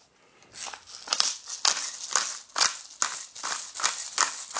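Hand-turned salt and pepper mills grinding over a bowl of flour: a dry, crunchy crackle with each twist, about two or three twists a second, starting about a second in.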